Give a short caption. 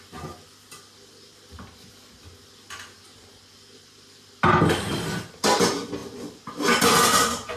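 Dishes, pots and cutlery being handled at a kitchen counter and cabinets: irregular clinks, clatters and knocks.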